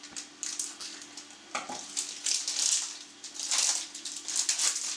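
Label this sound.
food packaging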